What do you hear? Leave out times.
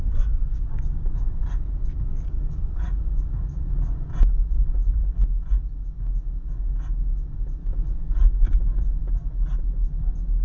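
Low rumble of a car driving, heard from inside the cabin, with frequent irregular light clicks and knocks over it.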